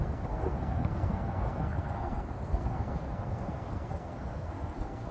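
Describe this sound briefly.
Wind blowing across an outdoor microphone, a steady rush with gusty buffeting.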